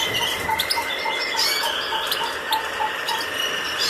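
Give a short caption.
Caged songbirds singing: rapid trills of short repeated notes, each run held at one pitch before switching to another, with scattered chirps.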